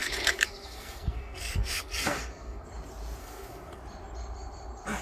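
A few short knocks and scrapes from handling a plywood box during repair work, over a steady low rumble.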